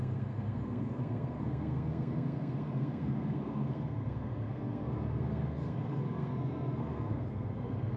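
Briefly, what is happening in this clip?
Mercedes-Benz Citaro city bus heard from inside the passenger cabin while driving: a steady low engine and drivetrain hum with road noise.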